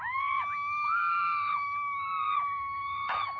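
Screaming heard through a telephone earpiece, thin and tinny: one held, steady scream with several shorter wailing cries rising and falling over it. A sharp crackle comes near the end.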